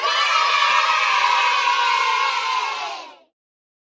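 A group of children cheering and shouting together for about three seconds, then quickly fading out.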